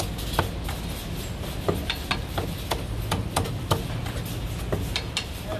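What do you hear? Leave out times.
Chinese cleaver chopping a cooked chicken through the bone on a thick round wooden chopping block.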